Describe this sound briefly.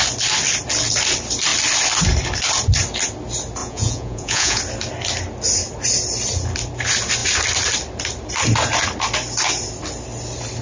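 Ghost pepper chips being eaten out of their bag: a run of irregular, crackly crunches and crinkles, close to the microphone.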